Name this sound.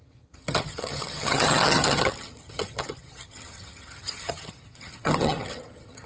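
zipper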